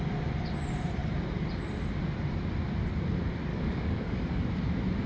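Bombardier M7 electric train standing at a station platform, its on-board equipment giving a steady low hum and rush.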